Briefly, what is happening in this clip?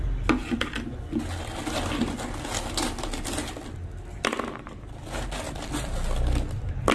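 Crisp fried pakoras rustling and clattering against each other and the bamboo basket as a hand picks them out and sets them on a plate, with a few sharp clicks.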